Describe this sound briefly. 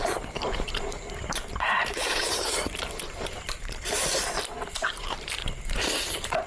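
Close-miked eating of river lobster and spicy noodles.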